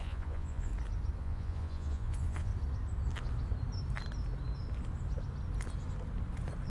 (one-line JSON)
{"title": "abandoned container terminal, Berlin - short walk, ambience", "date": "2013-01-05 12:50:00", "description": "short walk on a former container termina area. the place seems abandoned, rotten buildings, lots of debris and waste, somes traces of past usage. but it's weekend, so things may be different on a workday.\n(SD702, DPA4060)", "latitude": "52.52", "longitude": "13.47", "altitude": "44", "timezone": "Europe/Berlin"}